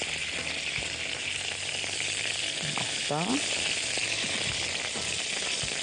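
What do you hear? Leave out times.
Cow trotters sizzling as they are sautéed in ghee in a frying pan, a steady frying hiss.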